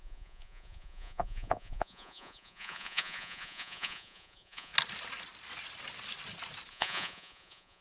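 Dry brushwood twigs rustling and crackling as they are handled and broken, with a few sharp snaps. Before that, for about the first two seconds, low wind rumble with a few light knife taps.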